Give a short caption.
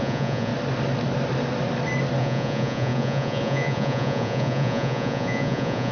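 Panasonic CS-PC5PKJ mini split indoor unit running with a steady fan hum, giving five short high beeps.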